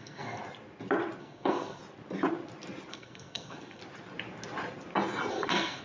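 Wooden spatula stirring and scraping thick chilli paste around a non-stick pan, a handful of separate strokes with faint small ticks between them.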